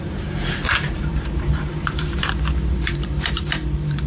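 Scattered light clicks and taps of a small circuit board and plastic USB-port module being handled by hand, one about a second in and a cluster later on, over a faint steady low hum.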